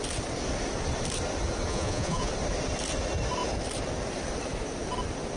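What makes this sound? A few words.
camera shutter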